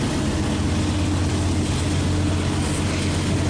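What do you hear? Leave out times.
Air horn of a Norfolk Southern GE Dash 9-40CW freight locomotive sounding the grade-crossing signal.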